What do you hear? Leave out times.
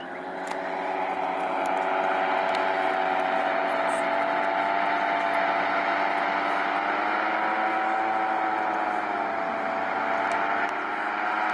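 Paramotor (powered paraglider) engine and propeller droning overhead, its pitch wavering slightly and the sound growing louder as it flies closer.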